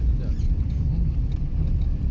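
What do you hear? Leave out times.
Loud, steady low rumble of a car on the move, heard from inside the cabin.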